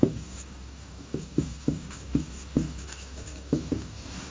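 Marker pen writing on a whiteboard: a run of short, unevenly spaced strokes and taps as the letters go down.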